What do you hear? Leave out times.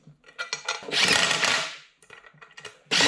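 Cordless impact driver snugging the nuts on the bolts of a tubular upper control arm, in two short runs.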